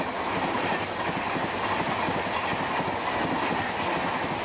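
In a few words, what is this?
train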